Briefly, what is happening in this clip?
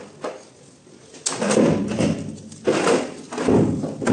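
Heavy Audi multitronic CVT gearbox casing being shifted and turned by hand on top of a metal drum.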